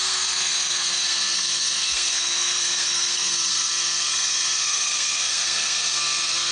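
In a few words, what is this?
tile saw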